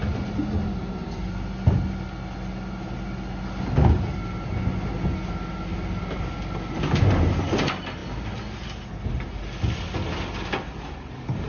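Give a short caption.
Dennis Elite 6 refuse truck running with a steady mechanical whine from its engine and bin-lifter hydraulics, broken by repeated clatters and bangs as wheelie bins are lifted and tipped and recycling drops into the hopper.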